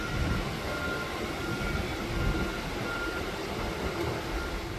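Forklift backup alarm beeping repeatedly, roughly once a second, over a steady low rumble.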